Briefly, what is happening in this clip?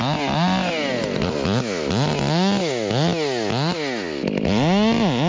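Gas chainsaw boring into the trunk of a leaning dead maple with a dull chain.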